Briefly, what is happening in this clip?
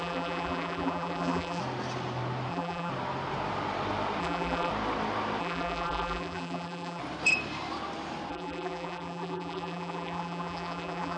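Steady urban traffic noise with the hum of vehicle engines.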